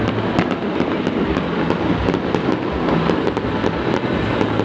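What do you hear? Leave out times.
Aerial fireworks bursting: a dense, unbroken run of bangs and crackles.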